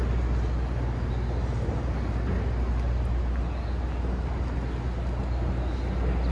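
Busy city street ambience: a steady low rumble of traffic.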